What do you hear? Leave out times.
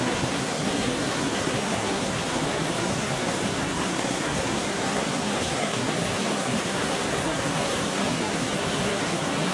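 Gullfoss, a large two-tiered waterfall, rushing steadily: a loud, even noise of falling and churning whitewater that never lets up.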